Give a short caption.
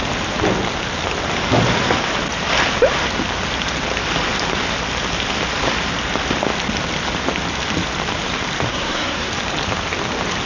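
Heavy rain falling steadily on a wooden deck and tent fabric, with scattered short rustles and crinkles of a nylon tent fly being pulled over a pop-up tent.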